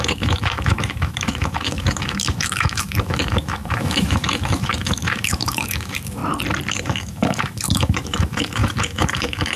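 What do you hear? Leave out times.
A person chewing raw yellowtail sashimi right at the microphone: a steady run of moist, irregular mouth clicks and smacks with the odd louder bite.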